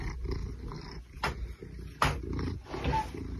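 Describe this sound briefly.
A Maine Coon cat purring faintly in a steady pulsing rumble.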